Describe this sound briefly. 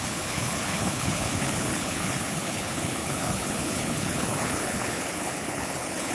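Ocean surf breaking on a sandy beach.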